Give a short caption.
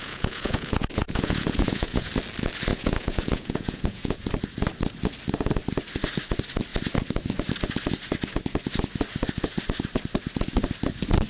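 Fireworks display: a dense run of sharp bangs and crackling from ground fountains and fired effects.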